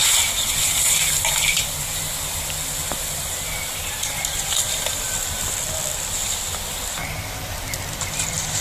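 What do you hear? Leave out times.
Food frying with a faint steady sizzle in a wide black steel wok.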